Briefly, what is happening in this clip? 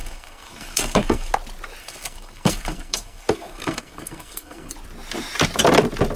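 Irregular knocks, clicks and clatter of rods, tackle and fish being handled on the deck of a small fishing boat, over a low steady rumble.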